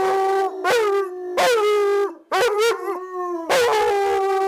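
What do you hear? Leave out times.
German shepherds howling in an excited welcome-home greeting.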